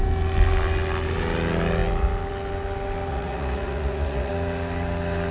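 XL Power XL550 radio-controlled helicopter in flight: its rotor and motor give a steady whine over a low rumble, with a brief rushing swell about one and a half seconds in.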